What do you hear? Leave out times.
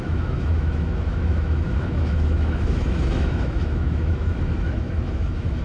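Leyland Atlantean AN68 double-decker bus under way.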